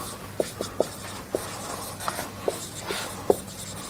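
Dry-erase marker squeaking on a whiteboard as words are written: a string of short, faint squeaks at irregular intervals.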